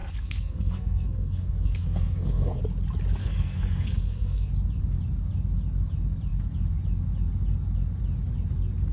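Outdoor ambience: a steady low rumble under a continuous high-pitched whine that starts just under half a second in, with faint quick chirps repeating a few times a second through the middle.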